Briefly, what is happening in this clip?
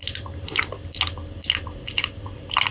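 Close-miked ASMR mouth sounds.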